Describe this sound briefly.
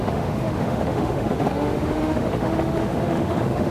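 Onboard sound of a sport motorcycle lapping a race track: the engine runs hard under a steady rush of wind noise.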